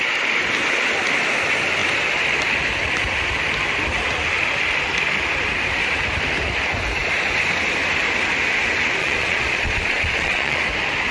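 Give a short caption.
Steady, even rushing noise of outdoor beach ambience, with no distinct events.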